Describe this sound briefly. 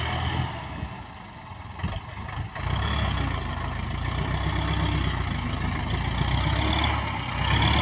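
Ford 6610 tractor's four-cylinder diesel engine running steadily under load as it pulls a disc harrow across rough ground, with a high whine wavering above the engine note.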